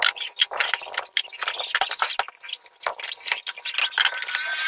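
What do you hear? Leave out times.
Irregular sharp clicks and knocks of plywood pieces being handled and fitted together while an L-shaped subwoofer port is assembled, a few of them louder raps.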